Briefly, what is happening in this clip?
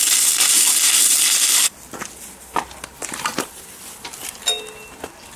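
Steel parts and hand tools being handled on a homemade lathe headstock: a string of irregular metallic clinks, knocks and scrapes.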